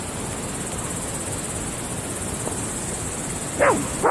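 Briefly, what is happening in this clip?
Groenendael Belgian Shepherd dogs barking.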